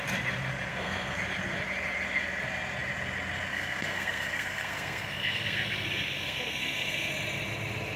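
Aircraft tow truck's engine running steadily as it pulls an F-35A fighter along the apron, with a single sharp click about three and a half seconds in.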